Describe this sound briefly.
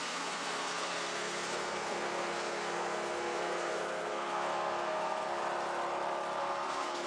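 Vermeer BC1000 brush chipper's engine running loud and steady.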